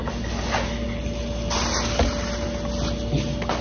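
Steady room hum with a constant tone, broken by a few short clicks and knocks, the sharpest about two seconds in.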